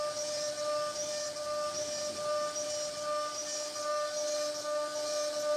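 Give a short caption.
CNC router spindle running with a steady whine as its bit carves a wooden door panel, with a hiss from the cutting over it.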